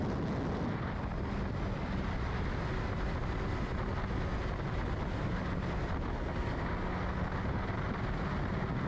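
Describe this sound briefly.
Wind rushing over the microphone of a moving motorcycle, a 2022 Yamaha XSR900, with its three-cylinder engine running steadily underneath.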